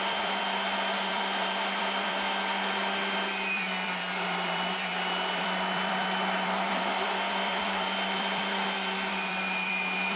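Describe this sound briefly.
Bench drill-bit sharpener (drill pointer) running with a steady low hum and whine while its grinding wheel grinds the cutting edge of a large twist drill bit, a continuous rasping hiss. The hiss shifts a little now and then as the bit is moved on the wheel.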